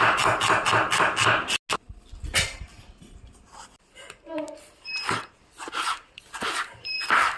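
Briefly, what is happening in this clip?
Kitchen knife chopping on a plastic cutting board.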